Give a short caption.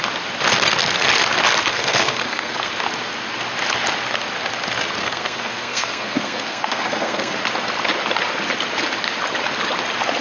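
Steady rush of moving water.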